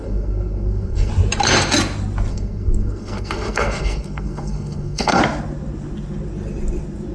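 A kitchen knife slicing a lemon on a wooden cutting board: a handful of short, sharp knocks of the blade against the board, spaced a second or so apart.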